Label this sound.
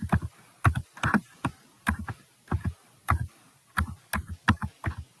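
device tapping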